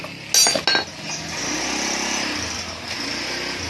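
Metal clinking of a socket wrench and engine parts handled on a Honda Tiger cylinder head as its cover is unbolted and lifted: one sharp clink at the start and a quick cluster of ringing clinks about half a second in. A steady low rumble follows.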